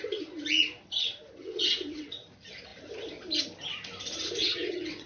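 Fantail pigeons cooing: a run of low coos, each sliding down in pitch, one after another, with short high chirps mixed in.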